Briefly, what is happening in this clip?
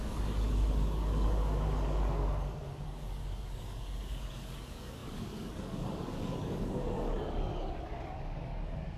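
City bus engine running as the bus approaches and turns close by.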